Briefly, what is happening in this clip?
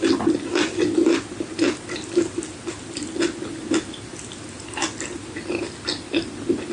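A person chewing food close to the microphone, faint.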